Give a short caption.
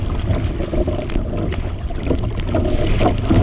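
Wind buffeting the microphone of a camera mounted low on a kayak's bow, with a steady rumble, while choppy waves slap and splash against the bow. Spray and waves strike the camera as many short, sharp splashes.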